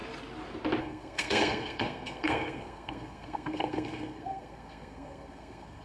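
Polar bear knocking a plastic pipe about on rock: four sharp knocks between about a half and two and a half seconds in, the second the loudest, then a few softer knocks.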